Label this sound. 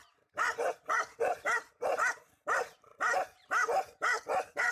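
dog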